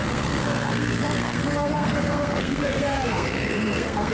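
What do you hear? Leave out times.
Several trail dirt bikes' engines running and revving continuously as they race around a dirt track, mixed with voices.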